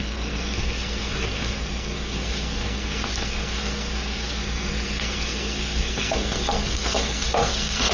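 Ground beef and chopped vegetables sizzling quietly in olive oil in a stainless steel sauté pan. In the last two seconds a wooden spoon knocks and scrapes against the pan several times as the meat is stirred in.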